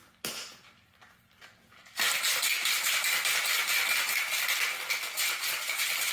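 Stainless steel cocktail shaker: a few clicks as its parts are fitted together, then from about one and a half seconds in it is shaken hard, its contents rattling fast and loud against the metal.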